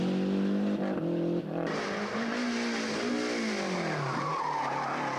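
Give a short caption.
Rally car engine driven hard on a special stage, its pitch repeatedly climbing and dropping as it revs through gear changes and lifts off the throttle.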